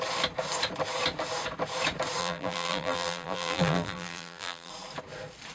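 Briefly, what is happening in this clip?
Knife blade sawing back and forth through rope on a weighted rope-cutting wear-test rig, in quick regular strokes.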